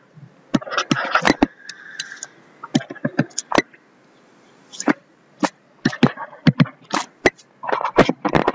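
Pen stylus tapping and scratching on a tablet surface as dashed lines and numbers are handwritten: a string of sharp, irregular clicks with short scratchy strokes between them.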